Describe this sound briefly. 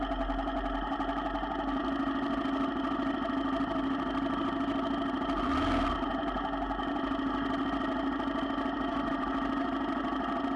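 ATV engine running at a steady low speed, its pitch holding even, during a slow trail ride. Three brief louder rushes of noise break in.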